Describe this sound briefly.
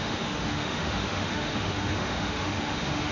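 Steady mechanical hum and hiss of industrial shop machinery or ventilation, with a faint steady whine running through it.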